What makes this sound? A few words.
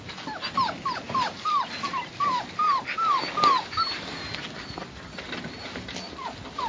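puppy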